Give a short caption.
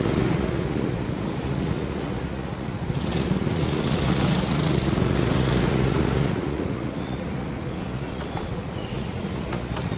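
Go-kart engine running hard, heard from the driver's seat.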